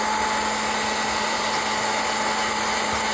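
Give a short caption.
Handheld hair dryer running steadily on a wet puppy's coat: an even rush of blown air with a steady motor hum underneath.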